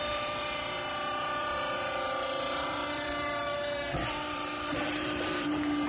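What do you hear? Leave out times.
Hydraulic vertical clothes baler's pump motor running with a steady hum.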